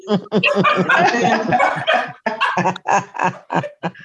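Women laughing over a video-call connection, in quick repeated bursts.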